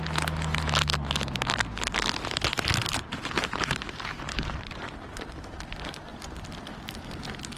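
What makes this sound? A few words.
plastic bag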